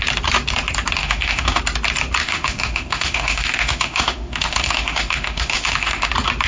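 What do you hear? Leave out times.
Fast typing on a K68 wireless mechanical keyboard.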